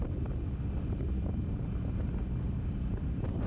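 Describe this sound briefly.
Harley-Davidson Iron 883's air-cooled V-twin engine running steadily while riding, under heavy wind buffeting on the microphone.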